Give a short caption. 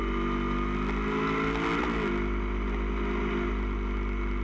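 2016 Aprilia Tuono V4 1100 Factory's V4 engine at track speed through a baffled Austin Racing GP1R exhaust can, its note climbing and dropping sharply again and again as the rider works the throttle and changes gear. Wind rushes over the microphone at times.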